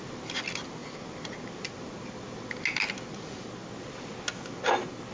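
Small objects handled on a tabletop: a pair of glasses clicks sharply against the table twice about two and a half seconds in, with lighter clicks before, and a duller knock near the end as something is set down on the table.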